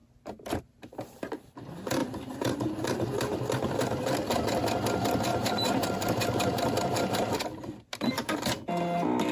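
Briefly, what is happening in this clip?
Computerized sewing machine stitching through folded cotton fabric to box a corner.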